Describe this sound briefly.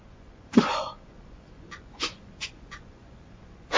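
A man sobbing.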